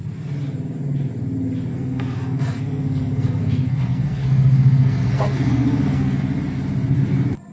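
An engine running with a low, pulsing hum that grows louder toward the middle and cuts off suddenly near the end.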